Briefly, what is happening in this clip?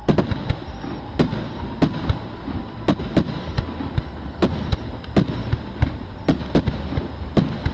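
Fireworks display: aerial shells bursting in a rapid series of bangs and crackles over a low rumble.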